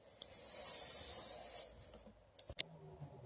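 A graphite pencil scratching across paper in one long, even stroke as it draws a curved line. Near the end, a few sharp clicks.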